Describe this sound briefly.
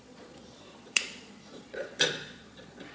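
Hand metal snips cutting a thin metal strip.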